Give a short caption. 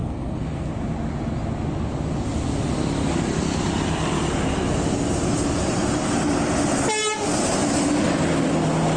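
Road traffic as an intercity coach approaches and passes close by on a two-lane road, with motorbikes. The noise grows louder throughout.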